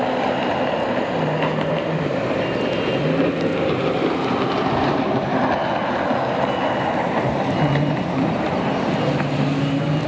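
Racing jet ski engines running at speed across open water, their engine note stepping up and down as they throttle and turn.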